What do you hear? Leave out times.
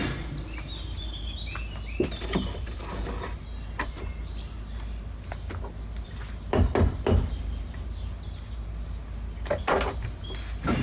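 Hard blows of a hand tool on beech wood.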